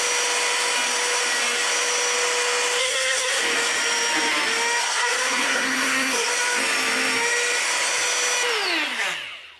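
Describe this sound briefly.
Ryobi 18V cordless trim router starting up and running with a steady high whine while its bearing-guided bit cuts a hinge recess in a timber door through a plastic template, its pitch dipping slightly at times as the bit cuts.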